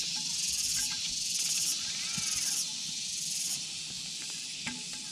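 Insects buzzing in the surrounding vegetation: a high, even hiss that swells and drops back roughly once a second. A few light clicks come through as plastic drone propellers are handled.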